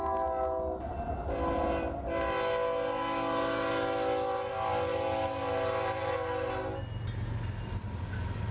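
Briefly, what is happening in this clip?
Diesel locomotive air horns sounding several blasts, each a steady multi-note chord.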